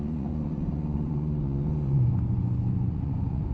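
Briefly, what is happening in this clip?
Dodge Charger Scat Pack's 392 (6.4 L) HEMI V8 heard from inside the cabin, cruising steadily.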